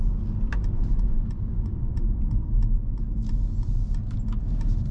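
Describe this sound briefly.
Inside the cabin of a Mercedes-Benz E 220 d estate driving slowly: a steady low rumble of its four-cylinder diesel engine and tyres, with a few light clicks.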